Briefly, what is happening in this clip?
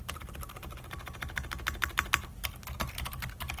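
Fast continuous typing on a KBDFans Tofu 60% mechanical keyboard: its PCB is mounted on rubber o-rings, it has a carbon fiber plate, unmodded Aliaz 60g silent tactile switches and GMK keycaps. Quick, overlapping keystroke clacks with a few short pauses, picked up by a phone microphone.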